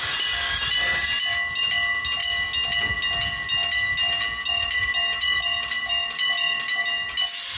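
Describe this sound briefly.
Japanese level-crossing warning bell ringing in a rapid, even rhythm beside a standing Hokuriku Railroad 7000-series electric train.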